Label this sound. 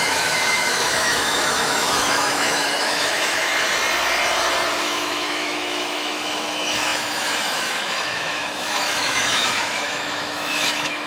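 panel saw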